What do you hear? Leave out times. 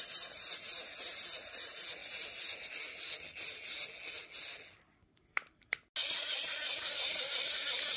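Walking toy Hercules beetle's small motor and plastic gears running with a high whirr and fine rapid clicking.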